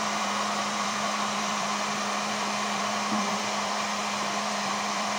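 Electric heat gun blowing hot air steadily: a constant rushing with a low, steady hum.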